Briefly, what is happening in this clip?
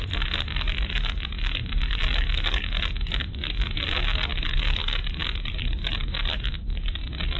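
Cabin noise of a car driving along an unpaved track, picked up by a dashcam's microphone: engine and tyre noise making a loud, continuous rumble and hiss.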